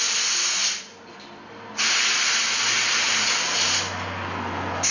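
Compressed air blowing in bursts from an air-compressor blow gun, dusting out a plasma TV's circuit boards: a hiss of about a second, a longer one of about two seconds, and a short blast at the end. A low steady hum comes in near the end.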